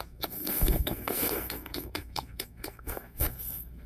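Light clicks and scrapes on the bars of a wire pet crate, a dozen or so sharp ticks with soft rustling in the first half.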